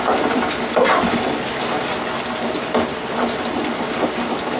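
French fries sizzling steadily in hot oil in a small electric deep fryer while they are stirred. A few sharp knocks against the metal, the loudest about a second in and another near the three-second mark.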